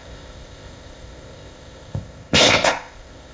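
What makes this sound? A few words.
gas booster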